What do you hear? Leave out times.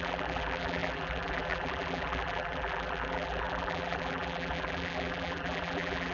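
Cessna 152's four-cylinder Lycoming engine and propeller droning steadily in cruise flight, heard from inside the cabin.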